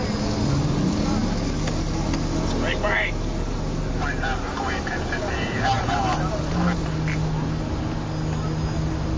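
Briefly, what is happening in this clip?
Car engine and road noise heard from inside a vehicle in slow traffic, running steadily.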